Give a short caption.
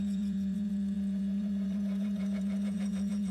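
Mill-drill running a slitting saw: a steady motor hum with a constant tone and faint regular ticking.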